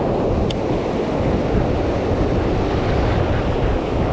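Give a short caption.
Atlantic surf breaking and washing up the beach in a steady rush, with wind buffeting the microphone.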